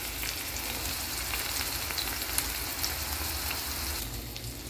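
Sliced onion rings frying in oil in a frying pan: a soft, steady sizzle, a little duller near the end.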